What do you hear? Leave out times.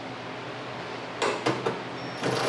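Cordless electric ratchet driving a hood-hinge bolt.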